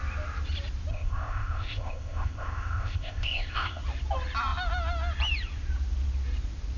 Dumfries, UK - whooper swan and jackdaw soundscape ...
whooper swan and jackdaw soundscape ... dummy head with binaural in ear luhd mics to olympus ls 14 ... bird calls from ... shoveler ... wigeon .. snipe ... lapwing ... canada teal ... blackbird ... crow ... rook ... wren ... blue tit ... great tit ... huge jackdaw flock circling from 39 mins on ... time edited unattended extended recording ...
Alba / Scotland, United Kingdom, 30 January 2022